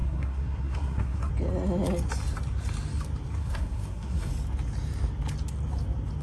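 A dog's paws and claws tapping and clicking as it shifts on inflatable rubber balance pads and steps onto brick pavers, over a steady low rumble. There is one brief pitched sound about two seconds in.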